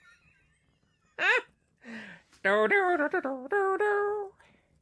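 A person's voice sings a short wordless tune of a few held notes, stepping up and down in pitch. Before it comes one brief falling vocal cry.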